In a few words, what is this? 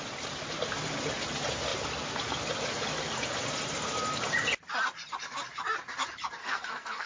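duck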